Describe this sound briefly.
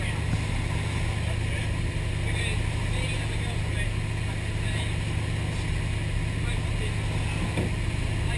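A motorboat's engine running steadily at cruising speed, a constant low hum under the rush of wind and water.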